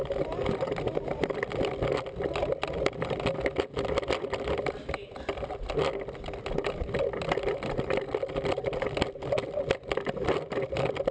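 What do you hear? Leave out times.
A toddler's push-along walker toy rolling across the floor: a continuous rattling rumble of its wheels and body.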